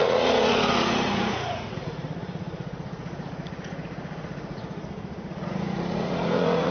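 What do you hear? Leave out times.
Motor vehicles passing close by on a narrow street.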